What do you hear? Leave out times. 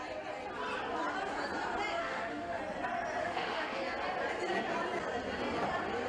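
Crowd chatter: many people, mostly women, talking at once, a steady babble with no single voice standing out.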